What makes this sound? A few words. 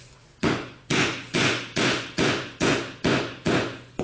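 rammer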